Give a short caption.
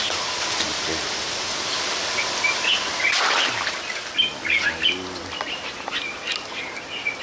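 Small birds chirping in many short high calls over a steady outdoor hiss, with a few sharp clicks.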